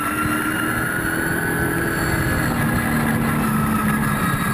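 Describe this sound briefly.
An ASA speed truck's race engine, heard from inside the cab while lapping an oval.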